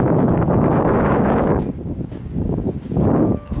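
Wind buffeting a handheld camera's microphone: a loud rushing rumble that starts suddenly and lasts about two seconds, then eases, with a shorter gust about three seconds in.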